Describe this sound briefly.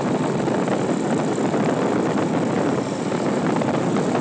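Steady rush of wind and road noise from a vehicle moving along a paved road, buffeting the microphone, with no distinct engine tone and no breaks.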